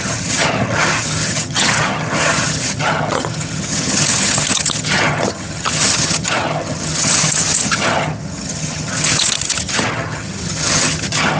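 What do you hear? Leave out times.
Dry sand-and-cement concrete powder being crumbled and squeezed between bare hands.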